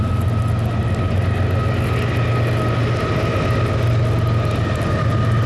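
CSX diesel freight locomotives passing close under power: a heavy, steady low engine rumble with a steady high-pitched whine over it.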